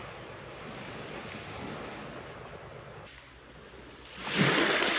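Sea waves washing on the shore, with one louder wave surging up about four and a half seconds in.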